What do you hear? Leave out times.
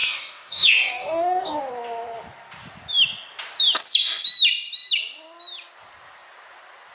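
A chick peeping over and over in short, loud, downward-falling peeps.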